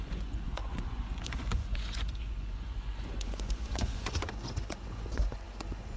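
Scattered clicks and taps from a phone being handled, fingers moving over it near the microphone, with two sharper knocks, one about half a second in and one past the middle, over a steady low rumble.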